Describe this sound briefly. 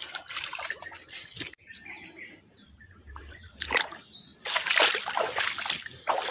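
Feet splashing and sloshing through muddy floodwater on a forest path.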